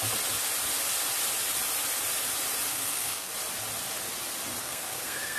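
Coconut and jaggery filling sizzling in a pan as the jaggery melts, a steady hiss that drops a little about three and a half seconds in.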